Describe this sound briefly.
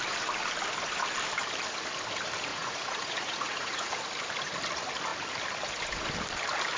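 Small stream running steadily, a continuous rushing trickle.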